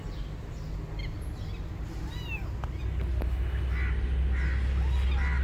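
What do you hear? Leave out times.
A kitten meowing.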